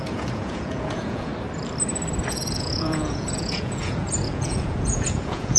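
Outdoor ambience: a steady background hiss with scattered light clicks, and short high-pitched animal chirps from about one and a half seconds in, the loudest near the end.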